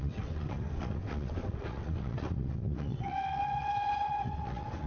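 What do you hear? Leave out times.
Steam-hauled train running, heard from an open carriage window, with steady rumble and repeated clicks of the wheels over rail joints.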